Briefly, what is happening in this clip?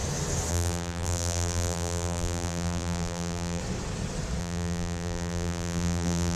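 Steady road-vehicle noise.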